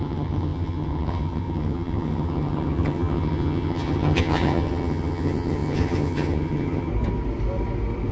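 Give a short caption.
Diesel engines of a wheeled excavator and a dump truck running, a steady low rumble. It is broken by a few metallic knocks and thuds as the excavator's bucket loads sand and rubble into the truck bed.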